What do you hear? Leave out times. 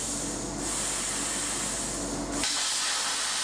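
Torchmate CNC plasma cutter's torch hissing loudly and steadily as it cuts.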